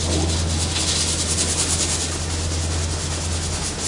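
Brush scrubbing oil paint onto canvas in quick, repeated strokes, over a steady low hum.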